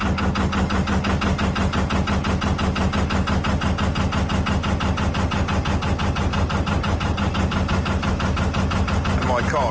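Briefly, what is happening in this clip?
Narrowboat's inboard diesel engine running steadily while cruising, with an even, rapid pulse.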